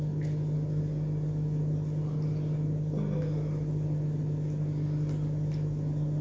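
A steady low hum, with faint mouth and chewing sounds and a few soft clicks as a sandwich is bitten into and eaten.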